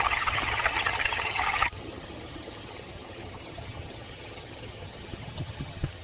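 Shallow creek water running and splashing close by as a soft water-filter pouch is held in the flow to fill, cutting off abruptly about two seconds in. After that only a faint steady hiss, with a few soft low thumps of handling near the end.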